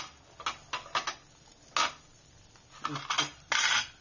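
Steel kitchen utensils clinking and scraping against each other in short, irregular clusters of metallic clatter, the loudest at the very start and again near the end.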